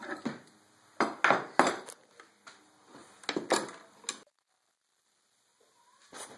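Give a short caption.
Metal clinks and knocks from steel screw clamps being tightened and handled on a wooden glue-up.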